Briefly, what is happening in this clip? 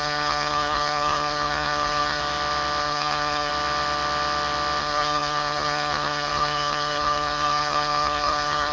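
Aircraft motor running steadily in flight, heard from on board as a steady hum of several tones.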